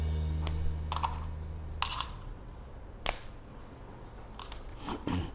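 Hard plastic toy pieces snapping and clicking as they are twisted off their moulded plastic frames: several sharp snaps spaced a second or so apart, the loudest about half a second in.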